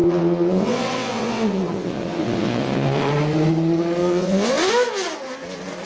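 Auto GP single-seater's V8 engine idling and blipped twice: a short rise and fall in revs about a second in, then a sharper, higher rev about four and a half seconds in before it drops back to a low idle.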